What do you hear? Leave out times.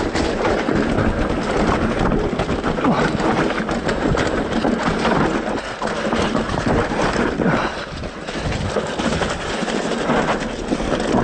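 Mountain bike rattling over a rough, rocky and muddy track: tyres crunching on loose stones, with frequent sharp knocks from the chain and frame as the bike is shaken about.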